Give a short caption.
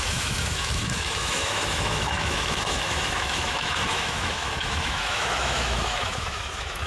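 Nissan Navara pickup driving slowly through muddy ruts, its engine running steadily, with gusty wind buffeting the microphone.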